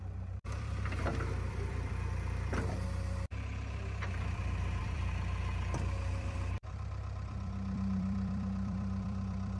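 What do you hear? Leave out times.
JCB 3DX backhoe loader's diesel engine running steadily under load as the machine works its arms and drives, with abrupt breaks in the sound.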